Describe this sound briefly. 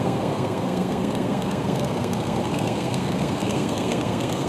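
N scale model train running on the layout track.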